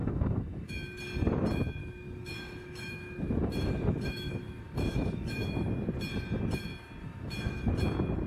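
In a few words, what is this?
crossing bell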